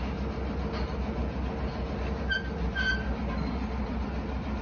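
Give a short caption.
Steady low hum of workshop machinery running.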